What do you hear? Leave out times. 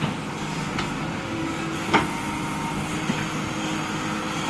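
JCB 3DX backhoe loader's diesel engine running steadily as the backhoe digs, with four short sharp knocks spread through it.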